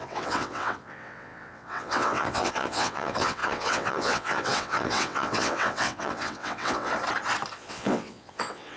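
Hogging plane, a No. 4 bench plane with its blade ground to a rounded camber, taking fast, short, rasping strokes along a wooden board to remove stock quickly down towards a marked line. A single sharp knock near the end.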